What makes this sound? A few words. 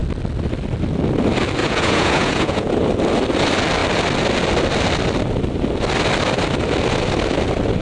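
wind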